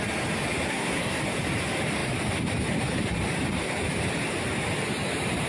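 Floodwater rushing over a weir: a steady, even roar of water.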